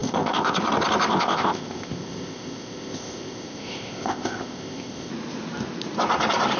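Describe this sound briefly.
A scratch-off lottery ticket's coating being scraped off in quick back-and-forth strokes. There are two bursts.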